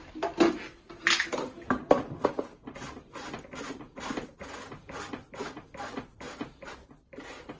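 Hard plastic knocks as the magnet is put back into an Adey MagnaCleanse flushing filter, then a run of regular clicks, about two or three a second, as its top cap is screwed down.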